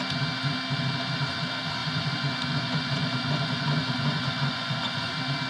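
Desktop 3D printer running a print: a steady mechanical whir with a thin constant high whine.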